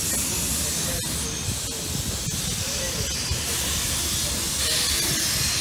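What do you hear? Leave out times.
Steam locomotive hissing steadily as its train of wooden passenger coaches rolls past with a low rumble.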